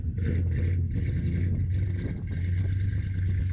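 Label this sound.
pickup truck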